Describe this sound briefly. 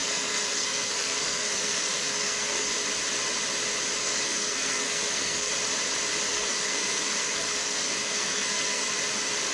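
Hakko FR-810B hot air rework station's blower running steadily.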